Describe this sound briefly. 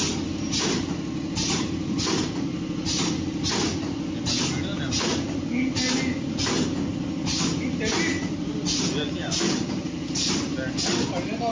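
Packaging machine running printed pouch film off a roll.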